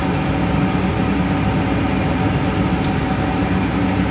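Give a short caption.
Steel bowl lightly clinking against the rim of an aluminium pot while ground nuts are tipped and scraped into it.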